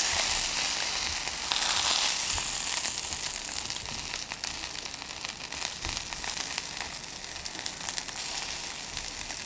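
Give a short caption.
Pork belly slices sizzling and crackling on a grill over charcoal.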